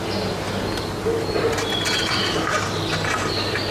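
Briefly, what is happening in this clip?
Hands working the plastic cover onto a car door lock housing: irregular small plastic clicks, taps and handling sounds. Short chirps, like a small bird's, are heard now and then behind them.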